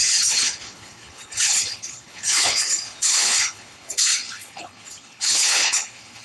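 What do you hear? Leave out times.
Passenger train coaches rolling past slowly over the track.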